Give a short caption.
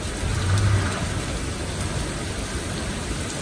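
Heavy rain pouring steadily onto pavement and parked cars.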